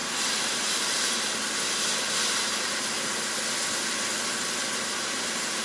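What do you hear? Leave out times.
Engine and threshing machinery of a four-row ER470 combine harvester running steadily at a distance.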